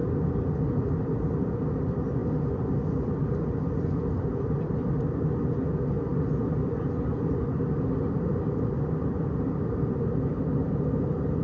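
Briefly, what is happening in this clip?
Steady cabin noise of an Airbus A319-100 on approach, heard inside the cabin: a low rumble of engines and airflow with a few steady hum tones, unchanging throughout.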